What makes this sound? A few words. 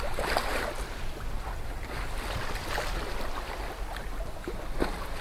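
water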